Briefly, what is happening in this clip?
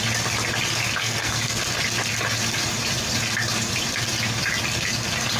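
Whole capelin frying in hot oil in a pan: a steady sizzle full of fine crackles and pops, slowly easing off, over a steady low hum.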